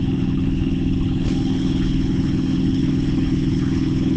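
Indian Railways EMU electric train running slowly past, giving a steady low hum with one sharp click about a second in.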